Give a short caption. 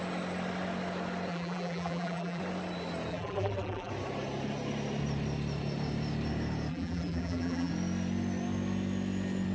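ATV engine running under way.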